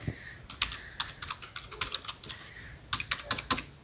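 Typing on a computer keyboard: irregular key clicks, with quick runs of keystrokes about two and three seconds in.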